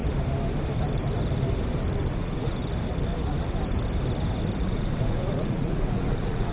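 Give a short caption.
Crickets chirping in short, rapid pulsed trills, one after another, over a low, steady rumble of background noise.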